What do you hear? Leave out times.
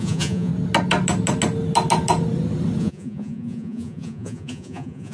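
Steel pivot pin of an excavator thumb being driven back through its bore with rapid hammer blows, metal on metal. The blows come in several bursts of quick, even strikes with pauses between.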